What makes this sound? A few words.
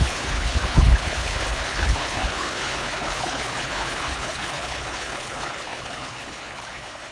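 wind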